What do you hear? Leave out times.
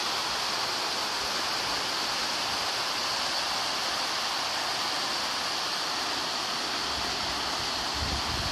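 Heavy rain pouring steadily, a constant hiss of downpour on paving and grass.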